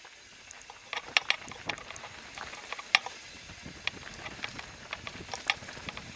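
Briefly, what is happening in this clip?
Mountain bike rattling and clacking over rough trail.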